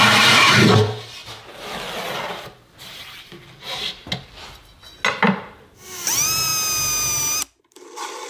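Wood and a metal ball-bearing drawer slide rubbing and scraping as they are handled, with a sharp knock about four and a half seconds in. Then a cordless drill/driver spins up with a rising whine, runs steadily for about a second and a half driving a screw into the slide, and cuts off suddenly.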